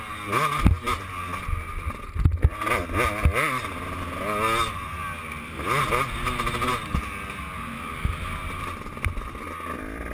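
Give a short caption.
Motocross bike's engine revving up and down over and over as the throttle is worked and gears are changed through corners and over jumps, heard from a camera mounted on the bike.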